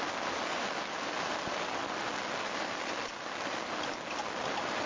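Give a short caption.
Steady rain falling on the fabric of a small tent, heard from inside the tent.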